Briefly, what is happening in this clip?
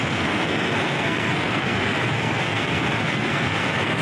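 Muddy floodwater of a swollen hill river rushing and churning over broken concrete structures, a steady, loud, unbroken water noise.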